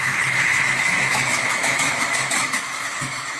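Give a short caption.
Two short clicks.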